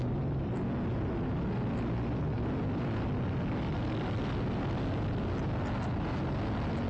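Several sidecar motocross outfits racing past on a dirt track, their engines revving hard together in one loud, unbroken din.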